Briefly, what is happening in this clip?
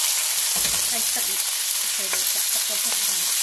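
Head-on shrimp sizzling in butter and freshly added oyster sauce in a stainless steel wok, stirred and scraped with a wooden spatula.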